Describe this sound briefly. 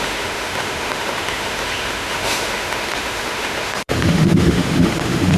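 Steady rain falling on a pond's surface, with scattered sharp drip ticks.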